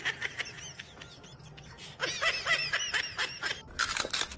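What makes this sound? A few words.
laughter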